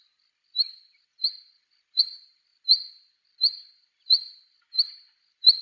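Female black redstart calling: a short, high, thin note repeated at a steady pace about every 0.7 seconds, nine calls in all.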